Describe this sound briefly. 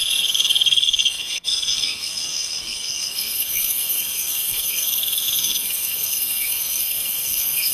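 Night insect chorus of crickets: several overlapping high-pitched trills, some steady and some repeating in pulses.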